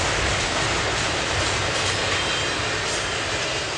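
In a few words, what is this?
freight train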